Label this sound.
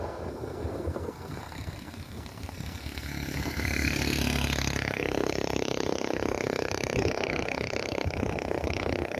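vehicle engine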